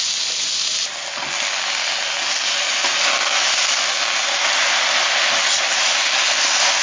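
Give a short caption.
Cavolo nero and shredded carrot sizzling loudly in oil in a frying pan as they are stirred with a spatula.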